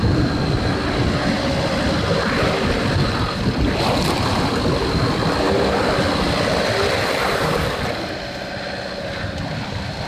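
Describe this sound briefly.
An off-road vehicle driving through water, with continuous splashing and rushing water over the sound of the engine.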